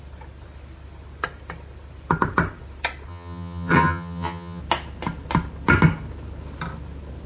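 A dozen or so irregular sharp clicks and knocks, as of kitchen utensils or cookware being handled, starting about a second in; two louder knocks come about halfway and about two-thirds through. A faint low hum runs underneath.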